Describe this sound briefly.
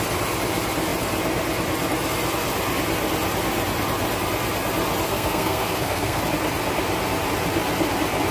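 Band sawmill running, its band blade cutting lengthwise through a long, dry hardwood log, a loud, steady sawing noise.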